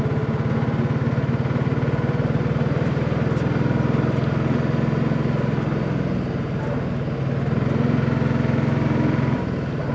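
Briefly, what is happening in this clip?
Vehicle engine running steadily while driving, heard from inside the cabin, its pitch shifting a few times with speed.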